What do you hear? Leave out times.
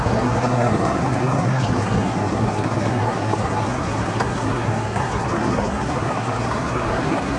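Steady outdoor background hiss, an even rushing noise with no distinct events.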